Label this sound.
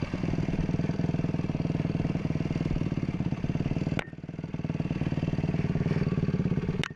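dirt bike engine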